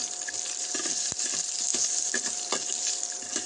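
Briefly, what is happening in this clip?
Coriander seeds, cumin, shallots and garlic frying in coconut oil in a stainless steel pan: a steady sizzle, with frequent clicks and scrapes as the mix is stirred around the pan. The spices and aromatics are being lightly sautéed.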